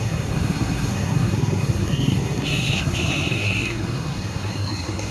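Steady low roar of fast-flowing floodwater surging around bridge piers, with two short high-pitched beeps about three seconds in.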